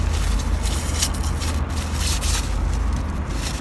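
Irregular crinkling and rustling of fast-food packaging being handled, in bursts, over a steady low rumble inside a car.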